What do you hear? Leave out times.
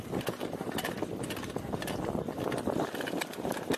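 Mountain bike riding over a rough dirt track.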